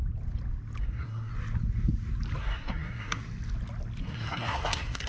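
Water lapping against a sit-on-top fishing kayak's hull, with a low wind rumble on the microphone and small scattered ticks. Near the end a hooked bream splashes at the surface as it is reeled in.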